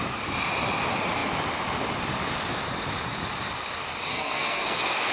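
Small waves breaking and washing up a sandy shore, a steady surf hiss that swells again about four seconds in, with some wind.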